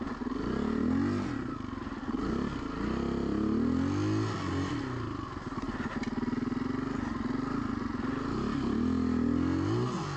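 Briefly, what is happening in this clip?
Enduro dirt bike engine revving up and falling back again and again.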